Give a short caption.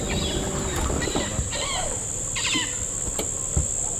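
Steady high-pitched drone of cicadas from the bush on the shore.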